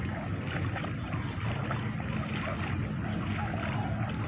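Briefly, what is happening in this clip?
A small engine running steadily at a constant pitch, with wind on the microphone.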